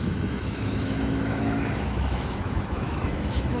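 Steady city street traffic noise, with a faint thin high whine for the first couple of seconds.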